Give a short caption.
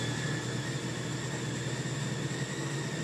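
Supercharged Sea-Doo RXP-X 4-TEC engine at its first start on a new standalone ECU with an untuned fuel map.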